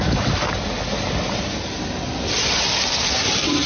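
Wind rumbling on the microphone, then about two and a half seconds in a steady, bright hiss takes over.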